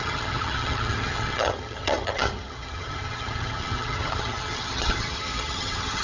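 A truck engine idling steadily, a low hum, with three sharp knocks close together about one and a half seconds in and one more about four and a half seconds in, as a cargo strap is handled on the flatbed.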